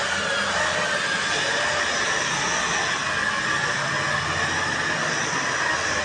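WLtoys V333 quadcopter's four motors and propellers running as it hovers and skims just above the floor, a steady high whine over a rushing hiss.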